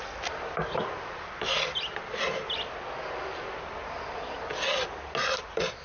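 Kitchen knife chopping fresh herbs on a wooden cutting board: faint, irregular taps and scrapes of the blade on the wood, with a louder cluster of strokes near the end.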